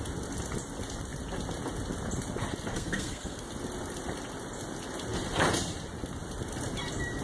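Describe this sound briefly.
Steady rain falling, an even hiss.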